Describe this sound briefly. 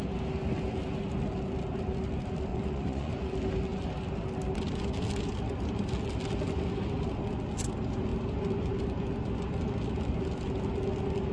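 A car driving along a paved highway, heard from inside the cabin: a steady rush of tyre and road noise with a constant hum.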